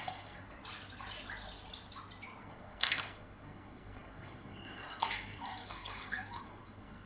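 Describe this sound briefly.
Water dripping and splashing as washed raw beef chunks are squeezed by hand and lifted out of a pot of water.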